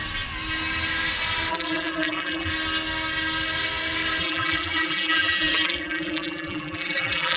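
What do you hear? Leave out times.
Small electric RC helicopter (YXZNRC F09 Black Hawk) in flight.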